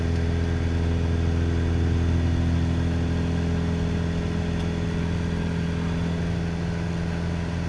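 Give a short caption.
Single-engine light aircraft's piston engine and propeller droning steadily, heard inside the cockpit during flight.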